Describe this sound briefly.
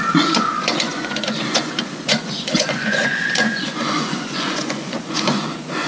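Ratchet wrench clicking on wheel lug nuts.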